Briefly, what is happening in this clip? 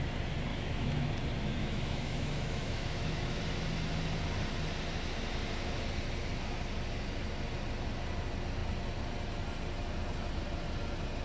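A small cab-over truck's engine idling steadily while parked.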